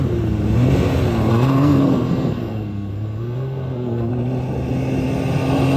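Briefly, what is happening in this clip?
Can-Am Maverick X3 side-by-side's three-cylinder engine revving up and down in repeated surges as the throttle is pumped through donuts on snow.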